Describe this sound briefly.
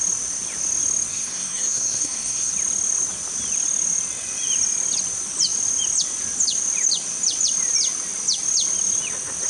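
Wild birds calling in runs of quick, high, downward-sweeping chirps, in several bursts, over a steady high-pitched insect drone that pulses evenly.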